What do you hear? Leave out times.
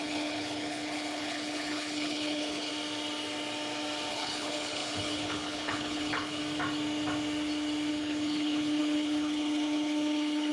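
CNC router spindle running with a steady whine as its bit carves a mahogany panel.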